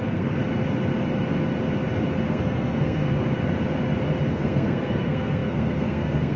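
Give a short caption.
Steady jet engine and airflow noise heard inside the cabin of a Boeing 737 at cruise: a constant deep rush with a few faint steady tones running through it.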